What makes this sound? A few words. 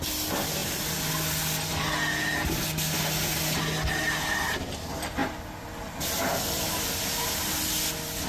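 carpet extractor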